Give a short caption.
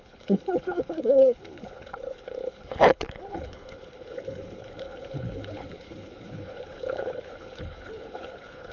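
Water gurgling and sloshing around a fishing boat over a steady hum, with a couple of short calls and a sharp click.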